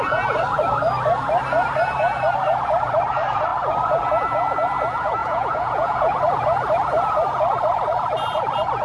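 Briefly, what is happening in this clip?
Several police car sirens sounding at once and overlapping.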